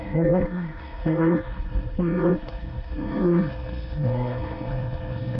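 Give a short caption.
Compact sedan driven flat out on a dirt trail.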